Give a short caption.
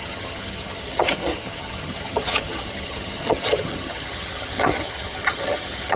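A kitchen knife chopping green peppers on a wooden cutting board.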